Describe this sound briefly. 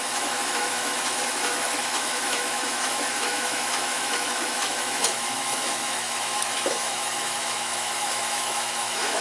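Cobra Class 4 leather sewing machine running steadily, stitching thick veg-tan leather with heavy thread.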